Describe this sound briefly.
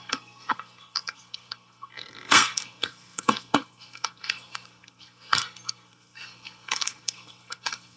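Irregular clicks, snaps and crinkles of packaging being handled as a plastic model horse is worked free of the metal clips holding it in its box.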